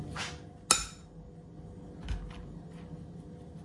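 A metal spoon knocks once against a bowl with a sharp clink about a second in, followed by a few faint ticks as biscuit crumbs are scooped out.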